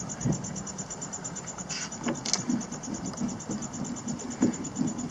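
Hand screwdriver driving a screw through a hub base into a plastic kayak deck: faint irregular creaks and small ticks as it turns. Under it, a steady fast pulsing chirp of insects, about ten pulses a second.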